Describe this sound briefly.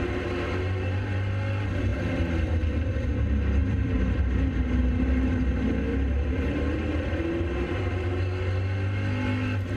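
Pro late model race car V8 engine running at racing speed.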